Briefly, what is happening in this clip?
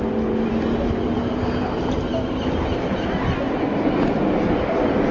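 Steady wind rush and road noise from an e-bike riding along pavement at speed, a continuous rumbling hiss over the camera's microphone.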